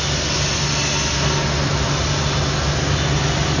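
Steady background noise: an even hiss with a continuous low hum underneath, unchanging throughout.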